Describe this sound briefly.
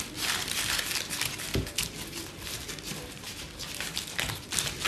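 Tissue paper crinkling and rustling as hands press and fold it down onto a canvas frame, in uneven bursts.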